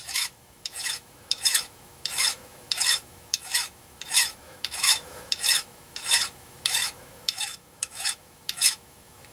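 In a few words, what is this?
file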